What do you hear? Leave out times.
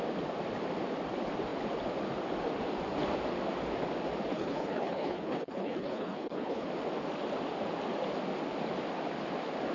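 Fast, shallow river running over rocks: a steady, even rush of water.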